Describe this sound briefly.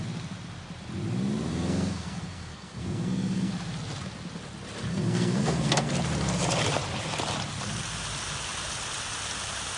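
Subaru Forester XT's turbocharged flat-four engine revving up and down again and again as the car crawls over loose rock.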